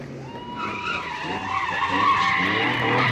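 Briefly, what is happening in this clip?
Drift car sliding with its tyres squealing while the engine revs hard.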